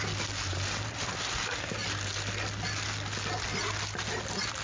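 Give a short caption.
Two cleavers cutting boiled beef intestine on a thick wooden chopping block: irregular short knocks of the blades striking the wood.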